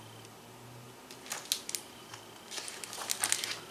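Paper rustling as a page of a hardcover picture book is turned: a few soft crinkles, then a quicker cluster of them near the end.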